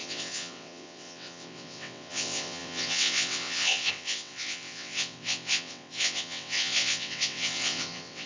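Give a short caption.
Metal parts of a Boxford lathe apron clicking and clinking as its gears and shafts are handled and fitted by hand.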